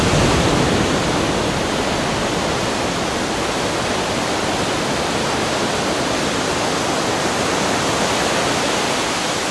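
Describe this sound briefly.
Ocean surf washing on the shore.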